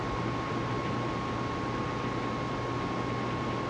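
Steady hiss of background room noise with a faint, thin, steady high tone running through it; nothing else happens.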